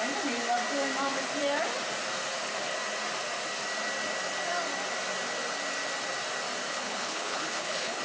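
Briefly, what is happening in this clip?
A steady whirring blower, like a hair dryer or fan, runs without change.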